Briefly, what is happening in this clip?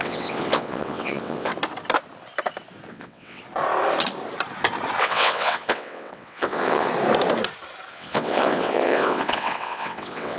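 Skateboard wheels rolling on concrete, broken again and again by sharp clacks of the board popping and landing, and by trucks scraping along ramp coping.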